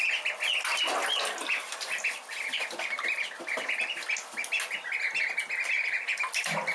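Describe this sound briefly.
A brood of Khaki Campbell ducklings peeping, many short high-pitched calls overlapping without a break, with a few louder rushing noises among them.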